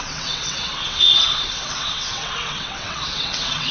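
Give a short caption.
Outdoor garden ambience: birds chirping faintly over a steady low hum.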